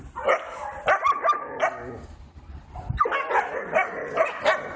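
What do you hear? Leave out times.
Several dogs barking and yelping in quick, short calls.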